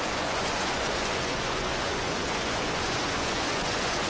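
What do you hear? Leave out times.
Sport motorcycle pulling away and accelerating hard through several gears.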